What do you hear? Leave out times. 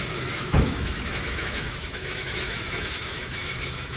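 Empty wire shopping trolley rattling steadily as it is pushed over rough car-park asphalt.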